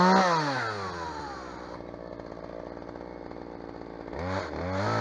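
Two-stroke chainsaw cutting into a tree trunk. It starts high and falls over the first second or so to a lower steady run, then revs up again about four seconds in, its pitch wavering as it cuts.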